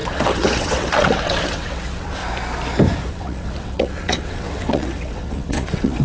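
Boat motor running with a low steady hum, with a few short faint splashes and knocks as the big lake trout is brought alongside to the net.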